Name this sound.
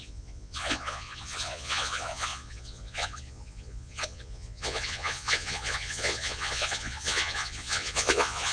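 water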